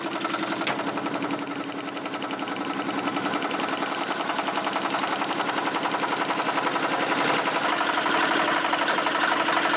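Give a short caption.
Boat engine running steadily, a drone with a rapid knocking beat.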